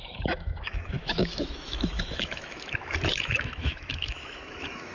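Sea water sloshing and splashing over a camera held half-submerged in shallow surf: irregular splashes and gurgles over a steady low rumble.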